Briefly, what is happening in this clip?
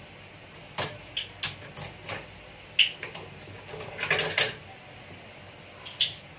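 Kitchen clatter.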